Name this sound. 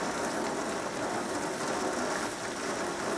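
rain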